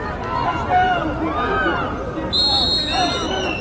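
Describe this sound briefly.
Many voices from players, sidelines and spectators shouting over each other during a football play.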